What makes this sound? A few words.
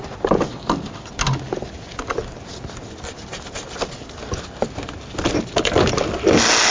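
electric ratchet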